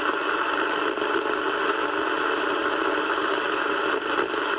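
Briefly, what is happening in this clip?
CB radio receiver hissing with steady static through its speaker: an even, thin hiss with no bass and no voices, constant throughout.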